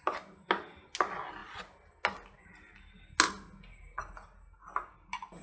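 Metal spoon stirring a thick chilli and tomato spice paste in a ceramic bowl, with irregular clinks and taps of the spoon against the bowl and soft scraping between them.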